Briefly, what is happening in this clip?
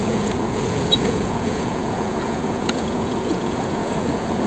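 Steady background noise with a few faint, light clicks of a screwdriver working the bolts on a motorcycle battery's terminals.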